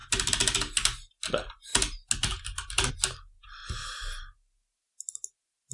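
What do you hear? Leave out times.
Typing on a computer keyboard: irregular runs of key clicks.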